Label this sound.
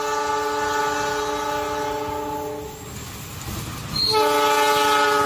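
train horn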